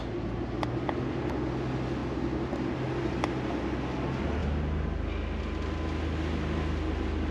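Leopard 45 catamaran's inboard diesel engines running under load, holding the boat in place against strong wind with no anchor set. About four seconds in, the engine note turns deeper and heavier.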